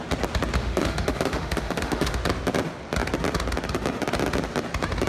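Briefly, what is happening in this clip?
Fireworks display.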